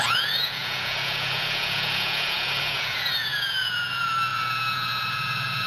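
Hand drill spinning a car alternator's pulley through a socket adapter: it spins up quickly at the start and runs with a steady whine. About three seconds in, the whine drops in pitch as the alternator starts generating and loads the drill down.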